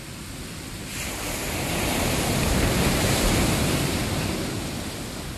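Sea waves washing onto a beach: one surge of surf rises about a second in, is loudest midway, then fades away.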